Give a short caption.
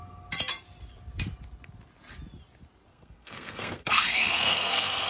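Scattered knocks and clanks.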